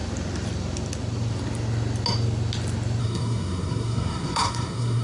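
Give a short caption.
A metal fork clicking faintly against a glass baking dish while spreading sauce over raw chicken: a few scattered taps.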